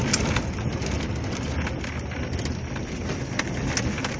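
Chinese-made pickup truck driving on a dirt road, heard from inside the cab: a steady low engine and tyre rumble with scattered sharp ticks.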